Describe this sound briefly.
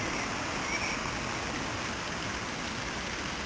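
Steady, even rain hiss on a wet paved square, with no separate events.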